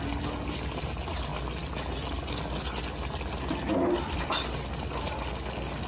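Mechado sauce simmering in a wok, a steady bubbling hiss. A brief louder sound about four seconds in, then a sharp click.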